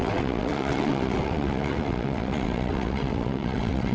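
New York City subway train moving along the track: a steady rumble, with a light clatter of wheels over rail joints.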